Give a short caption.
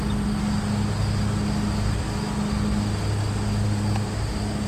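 Diesel freight locomotive engine droning steadily as the train approaches, a low hum holding the same pitch throughout. Insects trill steadily and high in the background.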